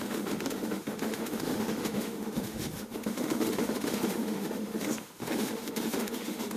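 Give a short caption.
Steel hardtail mountain bike rattling over a rocky trail on a descent.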